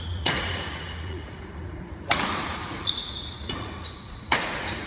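Badminton rally: rackets striking the shuttlecock with sharp, echoing smacks, three loud hits about two seconds apart, with short high squeaks in between.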